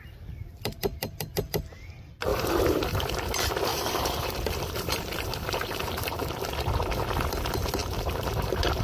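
Vegetable stock with basmati rice boiling in a large aluminium pot, a steady bubbling hiss, while a metal ladle stirs and clinks against the pot. About half a second in there is a quick run of six sharp ladle taps, and there are three more knocks close together near the end.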